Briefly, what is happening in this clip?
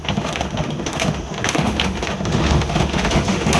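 Heavy thunderstorm rain falling: a steady hiss with dense, irregular ticks of drops striking hard surfaces close by.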